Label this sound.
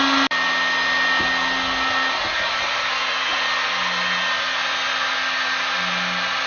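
heat gun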